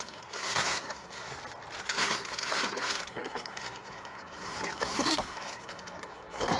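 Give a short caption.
Cardboard boxes and plastic packaging being handled and shifted by hand.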